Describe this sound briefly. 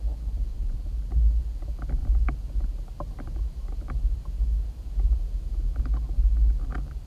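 Underwater ambience picked up through a submerged camera's waterproof housing: a low, steady rumble of water moving against the housing, with scattered faint clicks and ticks.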